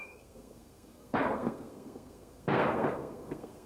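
Aerial firework shells bursting overhead: two loud bangs about a second and a half apart, each trailing off in a long echo, then a smaller crack near the end.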